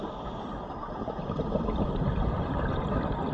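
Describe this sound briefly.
Scuba breathing recorded underwater: a steady bubbling rush of exhaled air from the regulator.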